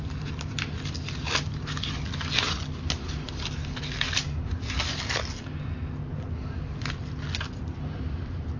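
Thin vinyl scraps and tape strips crinkling and crackling as they are gathered up and pulled off a wooden tabletop by hand: rapid rustling for about six seconds, then a couple of single crackles. A steady low hum runs underneath.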